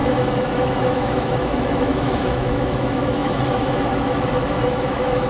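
Ultralight aircraft's engine and propeller droning steadily, heard from inside the cockpit, with a constant tone running through it.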